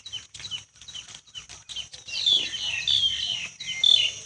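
Small birds chirping in short, quick high notes, thickening into a dense run of chirps in the second half. A steady high-pitched tone runs underneath, and a few sharp clicks come in the first two seconds.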